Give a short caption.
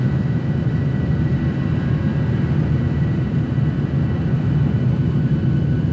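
Boeing 737-800's CFM56 jet engines at takeoff thrust, heard inside the passenger cabin: a steady loud rumble with thin high whining tones over it, through the takeoff roll and climb-out.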